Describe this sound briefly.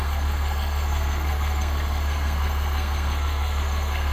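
1993 Ford F700's six-cylinder diesel engine running steadily.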